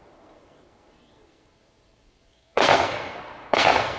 Schiessplatz im Reinhardswald, leichter Sommerregen und mein Telefon
gemeindefreies Gebiet, Germany